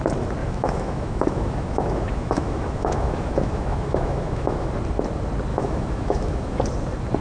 Berlin: Vermessungspunkt Friedel- / Pflügerstraße - Klangvermessung Kreuzkölln ::: 28.02.2012 ::: 02:18
Berlin, Germany